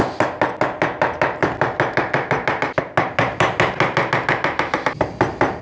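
Wooden mallet striking the handle of a medium wood chisel in quick, even, light taps, about six a second, as the chisel chops waste wood away from around a raised circle. The blows are deliberately gentle because the cut runs close to the marked circle.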